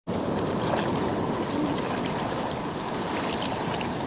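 Shallow seawater lapping and washing, a steady rush of water noise that cuts in suddenly about a quarter of a second in.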